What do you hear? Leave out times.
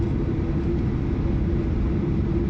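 Steady cabin noise inside a Boeing 737-800 on the ground: a constant hum with a held drone, from the aircraft's engines and air systems.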